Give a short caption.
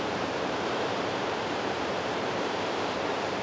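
Steady, even hiss of background noise with nothing else in it: the constant noise floor of the recording.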